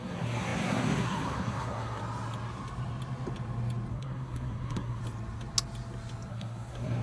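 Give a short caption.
Car cabin noise while driving slowly.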